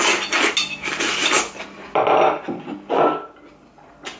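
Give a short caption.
Chopsticks clicking and scraping against a small ceramic plate and bowls.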